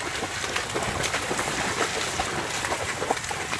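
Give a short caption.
A large dog, a Blue Bay Shepherd, running through shallow river water and splashing.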